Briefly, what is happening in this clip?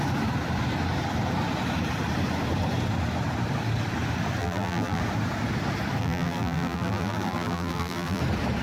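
City road traffic at a busy intersection: cars and other vehicles driving past, a steady wash of engine and tyre noise.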